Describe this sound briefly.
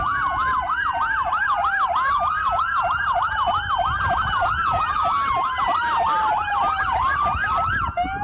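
Police car sirens giving short rising whoops, broken by a few horn honks.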